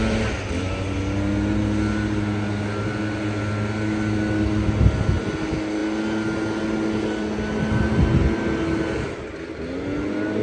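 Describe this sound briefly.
Small petrol engine of grass-cutting equipment running at high speed.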